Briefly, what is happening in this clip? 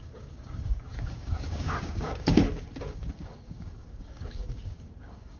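Two dogs romping and panting as they chase each other with a rope toy.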